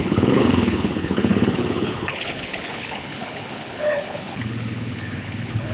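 A vehicle engine running, loudest in the first two seconds and then fading into outdoor background. A short pitched call comes about four seconds in, and a low steady hum sets in soon after.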